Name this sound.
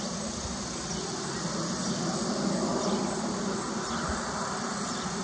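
rooster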